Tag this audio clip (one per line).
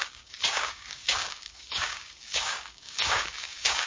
steps
walk
footsteps
walking
step
sand
gravel